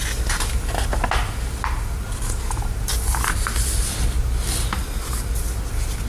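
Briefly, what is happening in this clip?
Stiff parchment-style pages of a large book being turned and handled: scattered paper rustles and short sharp clicks, over a steady low hum.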